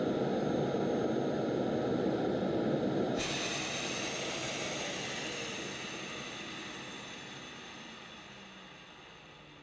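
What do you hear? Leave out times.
Hoover Discovery bagless cylinder vacuum cleaner's motor running with its hose sealed by a water-lift gauge, pulling about 120 inches of water.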